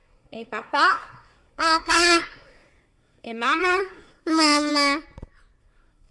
Paolo VI TA, Italia - Le mie prime parole
elicottero... aereo.... mamma, papà, nonna e nonno... e Daaaaa!